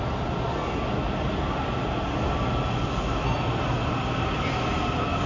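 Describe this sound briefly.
Washington Metro railcars moving through an underground station: an electric motor whine that glides in pitch, with squealing wheels.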